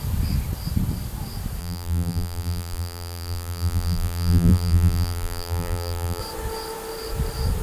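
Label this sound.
cricket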